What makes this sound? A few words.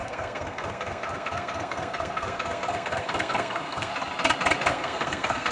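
tractor engine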